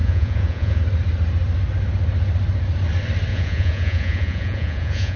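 Amtrak passenger cars rolling past at close range: a steady, loud low rumble of wheels on rail, with a higher rushing noise building from about halfway through and a short hiss near the end.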